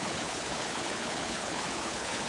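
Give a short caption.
Shallow rocky river rushing over and around boulders in rapids: a loud, steady rush of white water.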